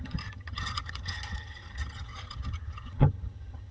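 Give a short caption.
Zipline trolley pulleys running along the steel cable, with rushing wind on the microphone. The whine rises in pitch as the rider picks up speed and falls as the ride slows.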